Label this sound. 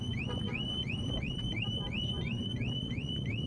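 motorcycle engine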